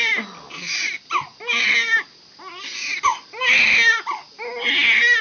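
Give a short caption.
Newborn baby crying hard while being washed: a run of loud, high-pitched wails, about five of them, with short pauses between.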